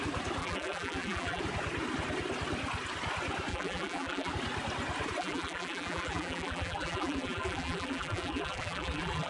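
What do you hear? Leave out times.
A small stream flowing: a faint, steady rush of water.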